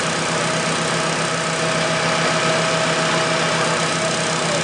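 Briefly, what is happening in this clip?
An engine running steadily at constant speed, a steady hum over a broad rushing noise.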